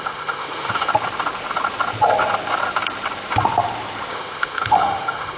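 Scattered sharp clicks and short high blips over a faint steady tone and a low hum, bunched in the middle seconds.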